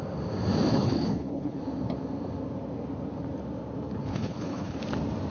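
Motorcycle engine idling with a steady low hum, with a brief rush of noise about a second in.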